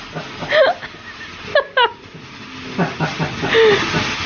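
Ground fountain firework spraying sparks, its hiss and crackle building toward the end. A few short, high-pitched cries cut through about a second in and twice near the two-second mark.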